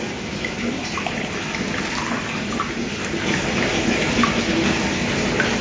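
Liquid gelatin mixture scooped from a plastic bucket with an aluminium jug and poured into a plastic cup: faint splashing and trickling of liquid with small clinks, a little louder in the second half as the pour runs.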